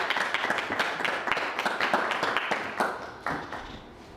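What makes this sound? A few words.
applause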